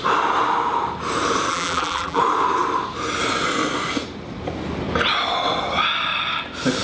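A man breathing hard through his mouth, a rapid run of loud in-and-out breaths about one a second, from the burning pain of having eaten a Carolina Reaper pepper.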